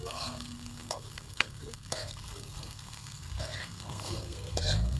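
Metal spoon stirring and scraping egg fried rice in a large aluminium pan, the rice sizzling, with four sharp clinks of the spoon against the pan about half a second apart. A low rising hum comes in near the end and then holds steady.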